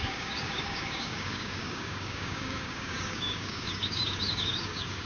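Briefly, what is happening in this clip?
Open grassland ambience.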